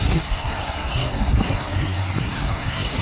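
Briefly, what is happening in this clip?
Venom Creeper RC rock crawler's electric motor and gears whining steadily as it crawls over pipe obstacles, over a low uneven rumble.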